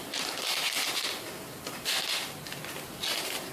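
Hand-held whisk and silicone spatula handled over a glass mixing bowl of batter and flour, making short rustling and clicking noises in three brief bursts.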